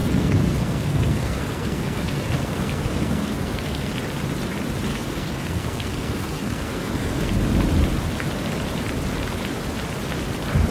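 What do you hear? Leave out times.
Steady heavy rain drumming on a corrugated metal roof.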